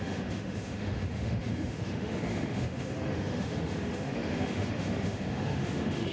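Storm wind buffeting a handheld phone's microphone in a loud, steady rumble.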